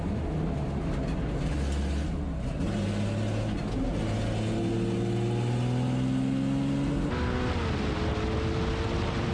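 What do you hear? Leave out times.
Racing car engine heard from onboard at full throttle.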